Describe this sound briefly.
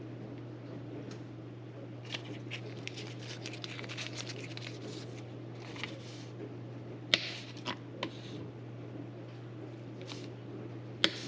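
A flounder being filleted with a knife on a cutting board.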